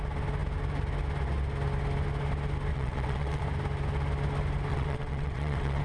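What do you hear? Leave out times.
Rotorway 162F kit helicopter in forward flight: a steady drone of its flat-four engine and rotor.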